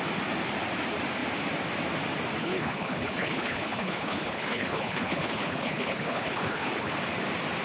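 Heavy overflow from a full dam pouring as a waterfall down a rock face, a loud, steady rush of falling and splashing water.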